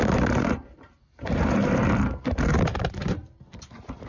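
Phone being handled and repositioned: loud rubbing and scraping noise on its microphone with a low rumble. It comes in two bursts, a short one at the start and a longer one from about one and a half seconds in, then fainter knocks.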